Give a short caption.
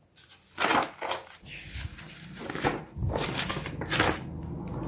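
Pages of a spiral-bound paper activity book being lifted and turned by hand: a series of short paper rustles and flaps.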